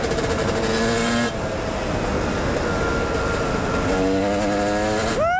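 KTM enduro dirt bike engine running hard at speed, heard from the rider's helmet with wind noise underneath. The engine note changes about a second in, climbs steadily later, and near the end its pitch jumps up sharply and falls away.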